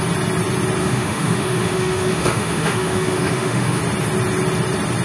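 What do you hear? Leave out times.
Induction cooktop running with a steady fan hum and a thin constant tone, while chicken pieces sizzle in the pan.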